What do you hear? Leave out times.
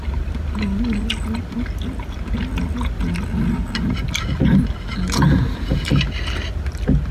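Eating sounds: a fork clicking and scraping on a ceramic plate, with chewing and slurping of noodles, over a steady low hum.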